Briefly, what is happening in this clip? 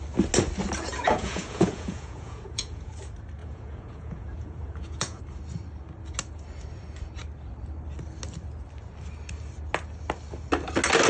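Farrier's rasp filing a horse's hoof wall above a nailed-on shoe. Scattered tool clicks and taps come first.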